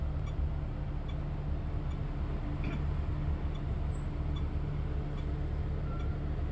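Steady low rumble of a bus heard from inside the cabin, with faint regular ticks about once every three-quarters of a second.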